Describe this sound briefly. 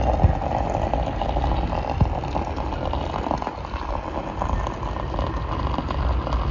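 Hot water running from a samovar's tap into a glass French press. It is a faint, steady pour whose pitch rises slowly as the press fills.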